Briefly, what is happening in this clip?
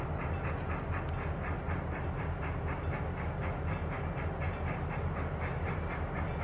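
Steam locomotive working, its exhaust chuffing in a steady, rapid beat over a low rumble.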